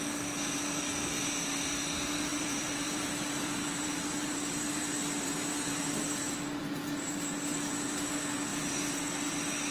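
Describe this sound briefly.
Electric welding arc sizzling continuously while a bead is run on steel, over a steady hum.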